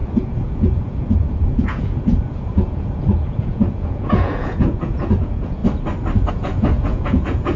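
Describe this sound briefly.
Narrow-gauge steam train of the Molli line running, heard from a carriage window: low rumble with the wheels clicking over the rail joints.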